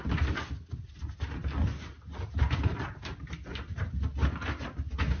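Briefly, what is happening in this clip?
A small dog chasing a laser dot on carpet: irregular thumps and scuffles of its paws as it pounces and turns.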